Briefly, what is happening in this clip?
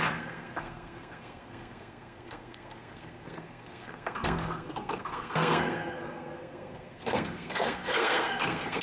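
A window screen being slid open in its frame: a series of scrapes, knocks and rattles.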